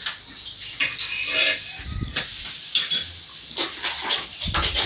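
A rolling pin rolling out flatbread dough on a round stone slab, with scattered light knocks and the clink of a spatula on a metal plate.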